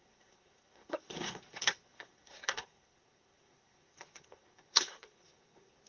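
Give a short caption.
Irregular sharp clicks and knocks with quiet gaps between them, from bar clamps being fitted and tightened on a wooden cabinet face frame and from the wood being handled.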